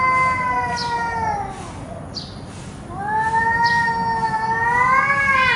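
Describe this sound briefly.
Two domestic cats caterwauling at each other in an aggressive standoff: five long, drawn-out yowls that rise and fall in pitch.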